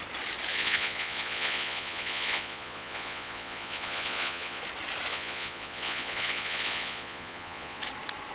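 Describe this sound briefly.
Dry leaf litter crackling and rustling in irregular bursts as a hand brushes through it at ground level.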